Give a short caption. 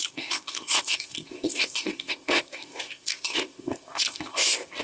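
A person chewing and biting food close to the microphone: a dense, irregular run of small wet clicks and crunches with no pause.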